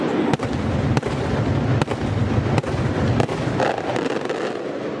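Aerial firework shells bursting in quick succession: a string of sharp bangs, about one every half second to second, over a continuous rumble from the barrage, fading near the end.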